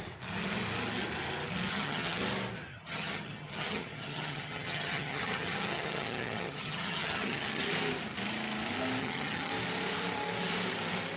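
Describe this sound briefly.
Demolition derby cars' V8 engines running hard and revving, the pitch rising and falling again and again over a dense engine and exhaust din.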